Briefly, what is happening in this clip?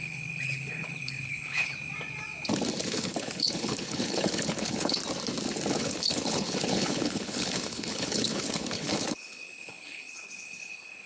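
Two-stone hand mill grinding grain.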